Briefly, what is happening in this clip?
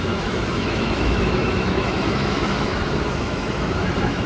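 Steady city traffic rumble heard from high above, with brief faint higher tones now and then.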